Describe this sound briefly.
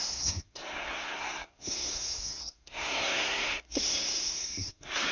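A person breathing heavily in and out through a face mask.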